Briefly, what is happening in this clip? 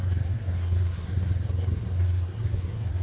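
Diesel locomotive engine running with a steady, loud low rumble.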